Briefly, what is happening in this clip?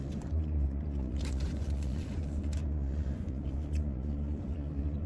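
Steady low hum of a parked car's engine idling, heard from inside the cabin, with faint clicks of chewing and light handling noises over it.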